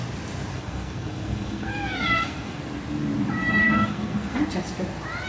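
A cat meowing faintly three times, about one and a half, three and a half and five seconds in. Each call is short and bends in pitch.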